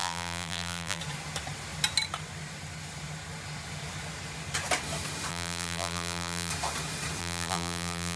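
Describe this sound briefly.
Stall kitchen noise: a steady low hum with scattered sharp clinks and knocks of metal utensils and bowls as noodles are tossed and served.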